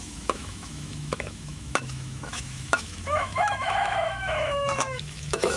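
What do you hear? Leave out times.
Chopped garlic frying in oil in a wok, with a metal spatula scraping and clicking against the pan as it is stirred.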